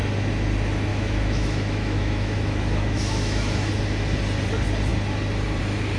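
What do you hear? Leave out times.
Vintage diesel railcar set running as it moves slowly past.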